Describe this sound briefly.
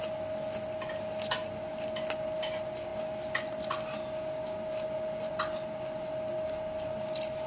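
Eating with the fingers from a plate: scattered light clicks and taps of hand and food against the plate, over a steady hum.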